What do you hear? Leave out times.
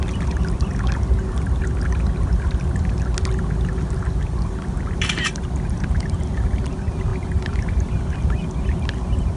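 Small trickling and lapping water sounds around moored boats over a low steady rumble, with scattered small clicks. Three short hisses stand out.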